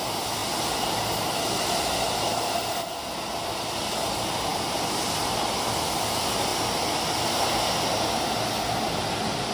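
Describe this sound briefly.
Yellow-striped Chuo–Sobu Line local commuter train running into the platform and slowing.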